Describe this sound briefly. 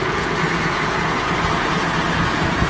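A 1920s Rolls-Royce 20 HP's six-cylinder engine idling steadily. A few short knocks come through.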